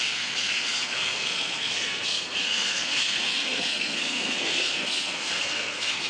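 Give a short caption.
A flock of feral conures (San Francisco's wild parrots) screeching together in the trees: a dense, continuous chorus of harsh, overlapping squawks with no break.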